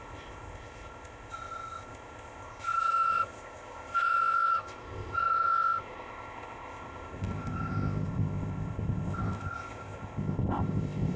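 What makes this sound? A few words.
whistle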